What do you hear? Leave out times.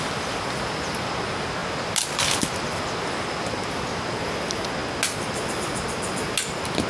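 Tramontina machete chopping into a tree branch.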